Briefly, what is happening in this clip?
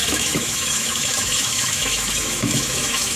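Kitchen faucet running steadily into the sink while lemons are rinsed under the stream.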